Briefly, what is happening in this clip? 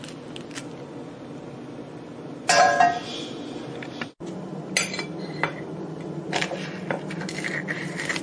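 Kitchen scissors snipping through a crispy tortilla pizza crust on a ceramic plate, many small clicks of the blades with scraping against the plate.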